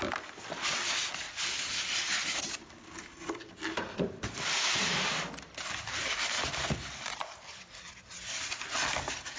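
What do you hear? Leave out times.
Cardboard and polystyrene packaging being handled and opened: continuous scraping, rustling and crackling.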